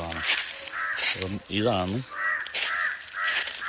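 A bird giving a run of short, evenly repeated calls, with a man's voice briefly heard over it.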